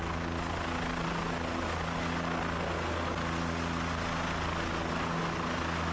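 Helicopter in flight heard from inside the cabin: a steady drone of rotor and turbine with a low hum of steady tones. It cuts off suddenly near the end.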